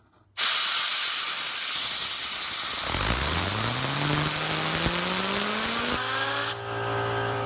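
Compressed air from a compressor blow gun hissing loudly onto a fidget spinner clamped in a vise, starting about half a second in. The spinner's whine rises steadily in pitch as it spins up, then settles into a steady drone near the end.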